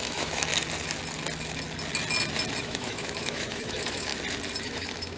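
Semi-sweet chocolate chips poured from a bag into a glass bowl of oats, a continuous rapid rattle of many small chips landing.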